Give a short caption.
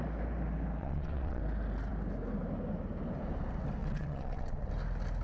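Mitsubishi Pajero 2 on 33-inch extreme tyres driving up a snow-covered track: engine running and tyres crunching through snow.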